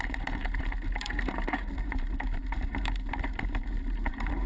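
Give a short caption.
Mountain bike riding fast over a dirt singletrack: a steady rumble of wind and tyres on the microphone, with frequent sharp rattles and clicks as the bike jolts over bumps.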